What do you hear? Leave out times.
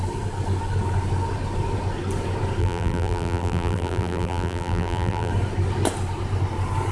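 Steady low electrical hum from the running water-cell test rig's power equipment.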